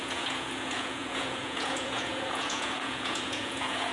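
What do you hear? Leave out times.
Moong dal deep-frying in hot coconut oil inside a wire mesh strainer: a steady sizzle with many small scattered crackles. A steady low hum runs underneath.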